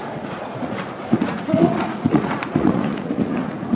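A grey horse's hoofbeats as it canters on the sand footing of the arena: a run of dull thuds that starts about a second in.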